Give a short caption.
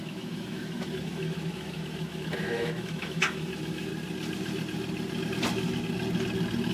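Dodge Viper's V10 engine idling steadily while the car is driven slowly down a car-carrier's ramp.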